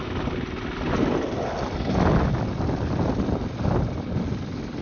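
Motorcycle engine running steadily as the bike rides along a dirt road.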